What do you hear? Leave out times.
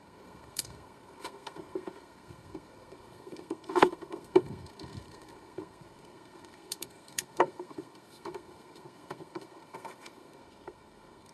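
Irregular small clicks and scrapes of a small screwdriver and fingers against the plastic pump housing and rubber O-rings, as the old O-rings are pried off the pump outlet and new ones are fitted.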